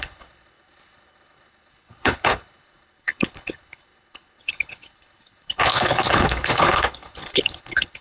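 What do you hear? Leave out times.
Metal parts handled in a plastic tub of solvent cleaner, the liquid splashing and dripping, and set down on paper with dull knocks. It comes in separate short bursts with quiet gaps between.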